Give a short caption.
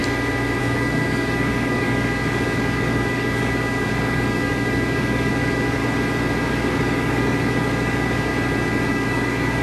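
Omax abrasive waterjet cutter running: its high-pressure pump drones steadily with several steady tones under the hiss of the jet cutting at the nozzle.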